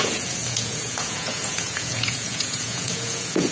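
Peanuts, cumin and mustard seeds frying in hot oil in a steel kadhai: a steady quiet sizzle with scattered small pops and crackles, one a little louder near the end. This is the tempering (phodni) stage, with the peanuts being fried until slightly crispy.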